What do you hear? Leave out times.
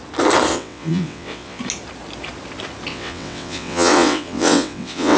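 People slurping kalguksu, knife-cut wheat noodles in broth.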